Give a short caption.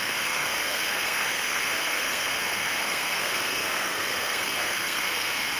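Dirt bike engine running steadily under a constant rushing hiss, heard from a motorcycle riding a rough trail.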